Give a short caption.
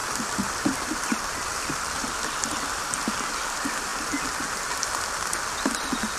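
Steady summer rain falling on a pine forest: an even hiss of rain, with scattered single drops ticking close by.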